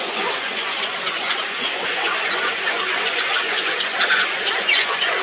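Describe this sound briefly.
A nesting colony of large waterbirds: many birds calling at once in a dense, steady din.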